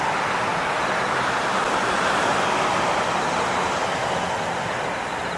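Airbus A350-941 with Rolls-Royce Trent XWB engines on its landing rollout just after touchdown: steady jet noise that slowly fades, with a faint high whine coming in about halfway through.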